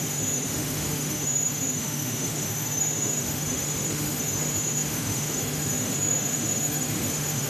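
A jet turbine running steadily, close to an Airbus A380: an even rush with a constant high-pitched whine that does not rise or fall.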